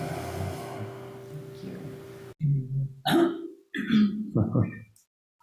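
Acoustic guitar's last chord ringing and fading, then cut off suddenly about two and a half seconds in. It is followed by four or five short, wordless vocal sounds from the player.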